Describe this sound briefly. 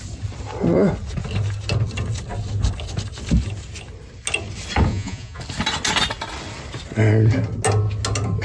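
Small clicks and knocks of hand work at a gas valve as copper thermocouple and pilot-tubing fittings are seated and tightened. A low steady hum runs underneath, and short muffled voice sounds come now and then.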